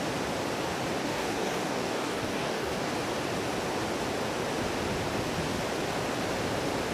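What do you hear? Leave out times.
A fast-flowing stream rushing steadily, an even unbroken noise.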